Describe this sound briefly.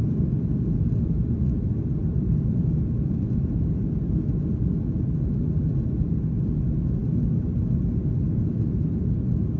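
Boeing 737-800 on its takeoff roll into liftoff, heard inside the cabin over the wing. Its CFM56-7B engines run at takeoff thrust, giving a steady low rumble with a whir above it.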